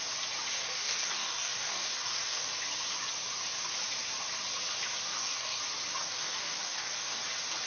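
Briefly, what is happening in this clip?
A few knocks and clatters.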